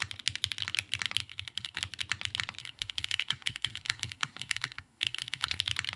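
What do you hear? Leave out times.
Continuous typing on a custom 60% mechanical keyboard, a TGR x Singa HK Unikorn with an aluminium half plate in an O-ring tray mount, fitted with lubed Cherry Ultraglide Black linear switches and GMK keycaps: a dense, steady run of keystroke clacks.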